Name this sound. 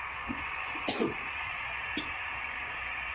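gas burner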